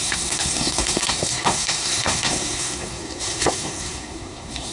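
Steel spatula clicking and tapping against a hot black griddle pan while banana-leaf parcels of wheat ada are turned over, a quick run of sharp clicks in the first couple of seconds and one more later. Faint sizzling from the parcels cooking on the pan beneath.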